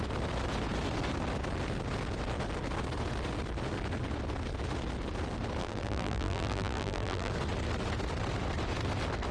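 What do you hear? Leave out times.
Caterham 7 Supersport at track speed, heard from its open cockpit: heavy, steady wind buffeting on the microphone, with the engine and road noise beneath it.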